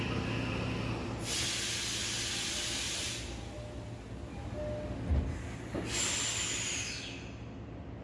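Subway train car interior: a steady low rumble with two loud bursts of hissing, about a second in and again about five and a half seconds in, and a single dull thump between them.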